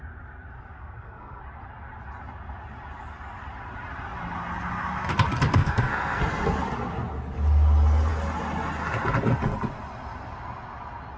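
A motor vehicle passing on a nearby road: its noise swells over a few seconds, holds with a low engine hum, then fades away.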